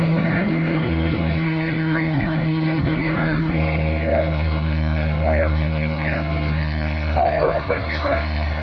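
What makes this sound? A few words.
vehicle engine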